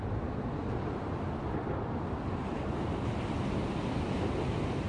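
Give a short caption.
Ocean waves breaking and surf washing in, a steady rushing noise with no distinct separate crashes.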